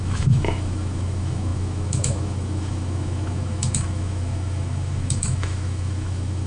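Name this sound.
computer mouse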